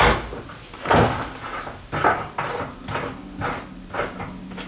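A handful of short metal knocks and clunks as a reloading press's mount is worked loose on a bench swivel base. The sharpest knocks come near the start and about a second in, with lighter ones after.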